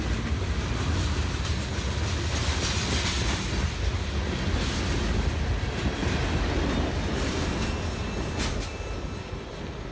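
Freight train's tank car and open hopper cars rolling past at close range: a steady heavy rumble with wheels clacking on the rails, the sound dropping away near the end as the last car passes and moves off.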